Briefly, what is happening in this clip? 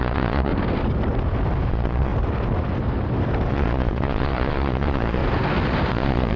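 Steady heavy wind noise on the microphone of a camera mounted on a road bike riding at about 47 km/h, a loud, even rush with no distinct events.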